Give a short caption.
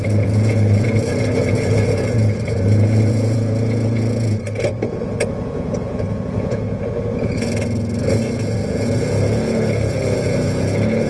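Side-by-side UTV's engine running while driving a rough dirt trail, heard from inside the cab, its pitch rising and falling with the throttle.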